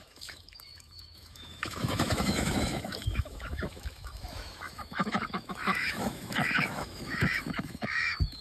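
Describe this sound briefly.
Domestic ducks quacking in repeated short calls as they forage.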